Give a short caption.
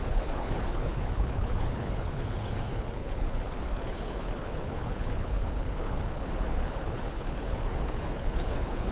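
Wind buffeting the microphone: a loud, steady rushing rumble from riding an electric unicycle at speed on a gravel road.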